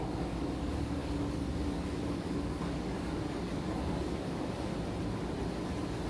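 Steady drone of running machinery in a water filter plant room, a constant low hum with a faint steady whine over it.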